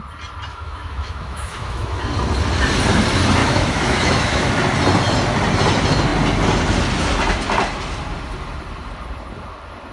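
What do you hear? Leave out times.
Via Rail passenger train, hauled by an F40PH diesel locomotive, passing at speed: a rumble with wheels clattering over the rail joints.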